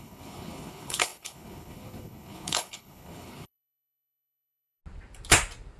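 Crosman 1077 CO2 semi-automatic .177 air rifle fired twice with a suppressor fitted, two short cracks about a second and a half apart. After a brief dropout of the sound, one much louder crack from the same rifle unsuppressed, near the end.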